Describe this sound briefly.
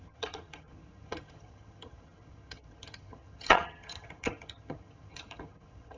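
Irregular metal clicks and clinks of a hand wrench working the bolt on a lawn tractor engine's governor and throttle linkage bracket.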